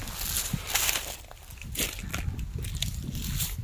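Footsteps through dry grass and dead weeds, with faint irregular crackles, over a low wind rumble on the microphone.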